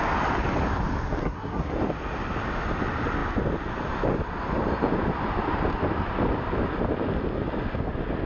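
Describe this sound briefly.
Wind rushing over the microphone, with road noise, as if from a moving ride.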